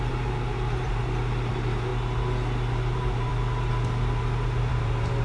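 Steady low hum from a motor or electrical equipment, with a couple of faint ticks near the end.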